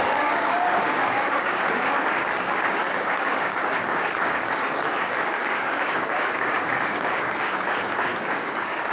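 Audience applauding steadily, starting at once and holding at an even level throughout.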